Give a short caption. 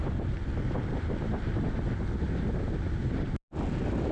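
Wind rushing over the microphone of a camera carried on a moving bicycle, a steady low rumbling roar.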